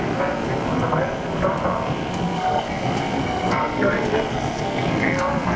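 Indistinct voices of several people, some high-pitched, calling and talking in short snatches over a loud, steady background noise.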